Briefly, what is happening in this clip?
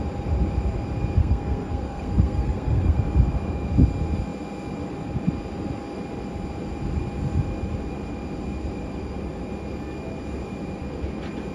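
Twin-engine jet airliner's turbofan engines running as it rolls out and slows along the runway after landing.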